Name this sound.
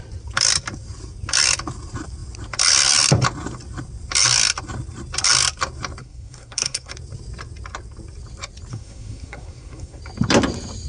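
ratchet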